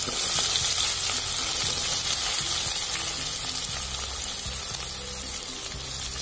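Chopped onions, green chilli and curry leaves just added to hot oil and mustard seeds, sizzling in an aluminium pan: a steady high hiss that slowly grows a little quieter.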